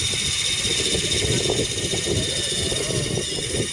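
Radio-controlled 6x6 crawler truck driving slowly over dirt, its electric motor and gears whining steadily over a rough low rumble.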